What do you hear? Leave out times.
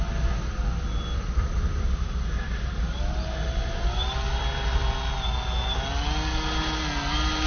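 Model paramotor's motor and propeller running, its pitch rising and falling again and again with the throttle, over a steady low wind rumble on the microphone.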